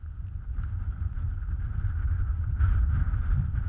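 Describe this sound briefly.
Wind buffeting an action camera's microphone while riding downhill.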